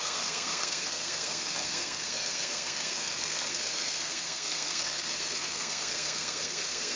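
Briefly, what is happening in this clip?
Drilling fluid gushing and spraying out of a horizontal directional drilling bore around a PVC pipe being pulled back through it: a steady rushing noise, with a machine running underneath.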